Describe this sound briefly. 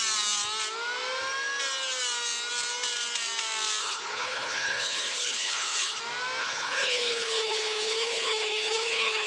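Hand-held electric planer running on a wooden plank, its motor whine wavering up and down in pitch as the blade takes the wood.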